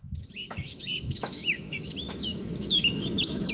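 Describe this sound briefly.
Birds chirping outdoors.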